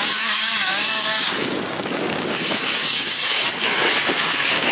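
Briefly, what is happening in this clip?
Motocross dirt bike engines revving hard and rising and falling in pitch as the bikes ride past on the track, with a high hissing noise throughout.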